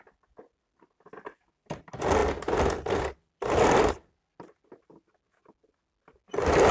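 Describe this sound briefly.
Sewing machine stitching a blouse shoulder seam in short runs. A few faint clicks come first.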